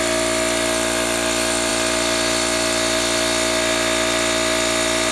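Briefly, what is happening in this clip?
Fanttik X8 cordless tire inflator's compressor running under load as it pumps a nearly flat car tire up from about 5 PSI, a steady loud motor drone with a high whine, reading about 85 dB on a sound meter.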